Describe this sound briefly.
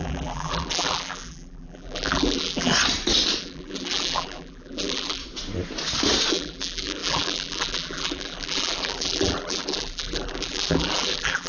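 French bulldog making many short, irregular noises as it plays over a red rubber ring toy, ending with it biting and tugging on the toy while a person holds the other side.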